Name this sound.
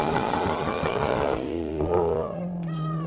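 car engine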